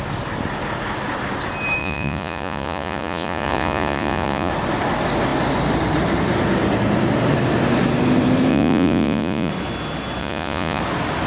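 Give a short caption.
Tatra KT4 articulated tram approaching and running past on its rails, a steady rumble of wheels and motors.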